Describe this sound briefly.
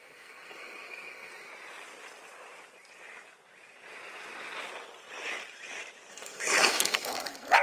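RC buggy driving close by on loose gravel, its tyres spraying stones.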